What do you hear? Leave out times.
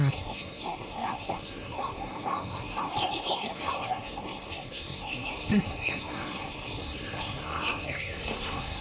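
Savanna nature ambience: a steady high insect drone with many small bird chirps over it. A few short, low animal-like sounds stand out.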